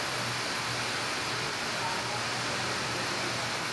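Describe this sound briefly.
Viscose two-for-one (TFO) doubling and twisting machine running: a loud, steady whir and hiss from its many spindles, with a steady low hum underneath.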